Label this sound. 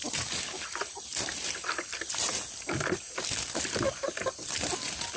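chicken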